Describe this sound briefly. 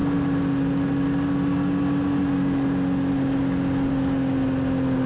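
Snowmobile engine running at a steady cruising speed. Its pitch holds nearly level, dipping and rising slightly a few times.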